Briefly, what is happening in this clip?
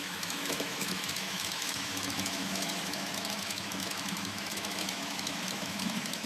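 N-scale model train, an electric locomotive hauling freight wagons, running on the track: a steady rolling whir with fast, fine clicking of wheels over rail joints.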